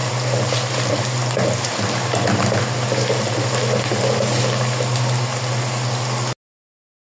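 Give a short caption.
Chopped onions frying in oil in an aluminium pot, a steady sizzle with scattered crackles, and a wooden spoon stirring them now and then.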